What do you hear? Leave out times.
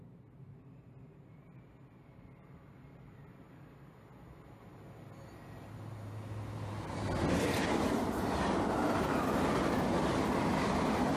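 TGV high-speed trainset approaching and passing through the station at speed without stopping.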